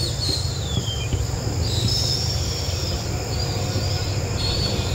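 Steady high-pitched insect drone, crickets, with several short high chirps that glide in pitch over it, one falling about half a second in and a longer one about two seconds in.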